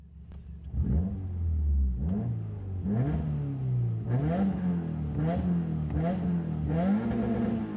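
2016 Subaru WRX's turbocharged flat-four with a catted downpipe and muffler delete, revved in neutral while standing still and heard from inside the cabin: about six quick blips, each rising and falling, then two longer revs held high near the end.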